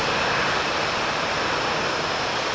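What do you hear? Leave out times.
Airbus A330-900 jet engines roaring on the landing rollout just after touchdown, the noise building and holding loud as the airliner decelerates, typical of reverse thrust.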